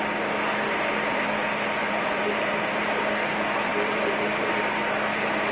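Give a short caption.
Steady electrical hum with a low drone and a thin higher tone over an even hiss, unchanging throughout.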